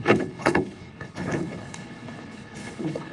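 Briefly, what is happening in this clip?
Clunks and knocks of a dirt bike being handled in the bed of a pickup truck.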